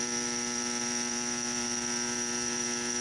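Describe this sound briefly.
Induction bearing heater humming steadily, a loud electrical buzz of several fixed tones, as it heats a bearing to about 250 degrees so it will slide onto its shaft.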